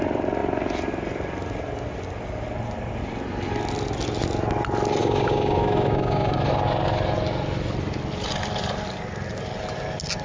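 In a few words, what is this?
engine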